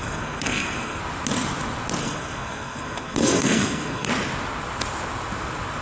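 Sharp slaps and thuds of hands, feet and body hitting a wrestling mat as an aikido partner is taken down with nikkyo and falls; about seven separate impacts, the loudest pair close together about three and a half seconds in.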